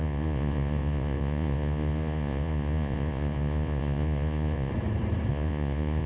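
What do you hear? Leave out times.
Cummins ISL9 diesel engine of a 2011 NABI 40-foot transit bus running steadily, heard from on board.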